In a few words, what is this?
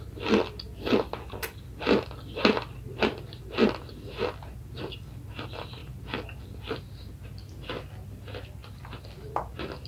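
chewing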